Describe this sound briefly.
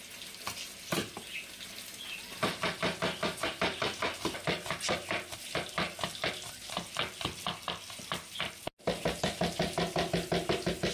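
Chicken frying in a saj pan, sizzling steadily.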